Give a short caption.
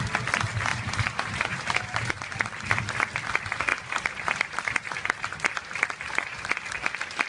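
Large crowd of spectators applauding, dense steady clapping throughout.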